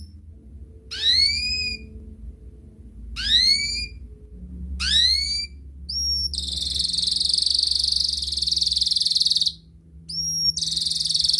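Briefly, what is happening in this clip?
Domestic canary singing.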